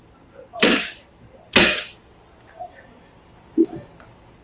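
Hand-held staple gun firing staples through an airtight membrane into a timber stud: two loud, sharp shots about a second apart, then a fainter knock and one more short, sharp shot near the end.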